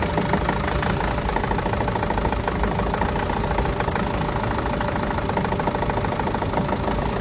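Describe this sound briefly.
Renault Master van's engine running steadily at idle with a misfire, logged as fault code DF065, that four new injectors have not cured.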